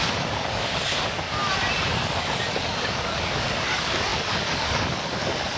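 Muddy floodwater rushing and churning along a kerb during a torrential storm, a steady wash of water noise, with wind buffeting the microphone.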